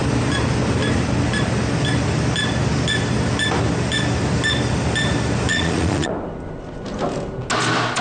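Steady workshop machine hum with a light, regular high ticking about three times a second, cut off abruptly; then, near the end, a pneumatic staple gun firing a rapid series of sharp shots.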